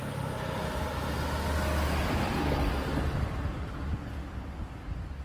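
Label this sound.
vehicle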